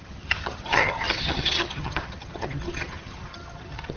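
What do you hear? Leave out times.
A person chewing and biting mouthfuls of spicy food, with short mouth noises coming at irregular intervals.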